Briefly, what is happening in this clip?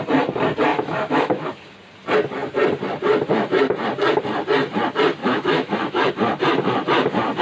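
Hand saw cutting a thin wooden board with quick, rhythmic back-and-forth strokes, the teeth rasping through the wood.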